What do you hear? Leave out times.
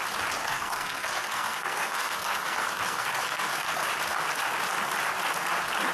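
Audience applauding steadily.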